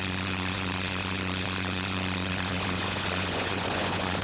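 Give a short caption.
450-size electric RC helicopter in flight, heard from on board: a steady high whine from its brushless motor and drivetrain over a low, even rotor hum.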